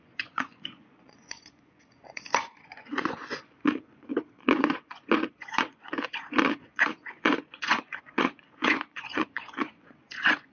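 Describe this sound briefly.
A person biting and crunching hard clear ice, teeth cracking off and chewing chunks from a large block.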